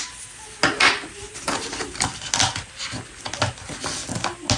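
Paper bills and paper envelopes being handled and rustled, with two sharp snaps about a second apart near the start, then a run of lighter crinkles and ticks.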